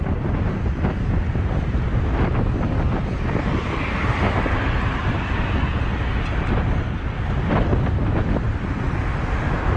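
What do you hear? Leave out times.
Wind buffeting the microphone of a bike-mounted camera, with steady road rumble as the bicycle rolls along.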